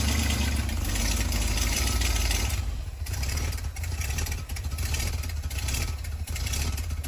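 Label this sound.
car engine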